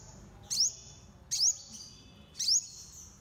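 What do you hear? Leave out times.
Purple sunbird calling.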